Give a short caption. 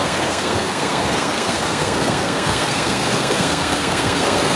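Steady rush of fast-flowing water.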